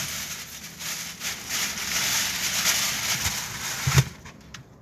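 Crackling, crinkling rustle close to the microphone for about four seconds, ending with a thump, after which it goes much quieter.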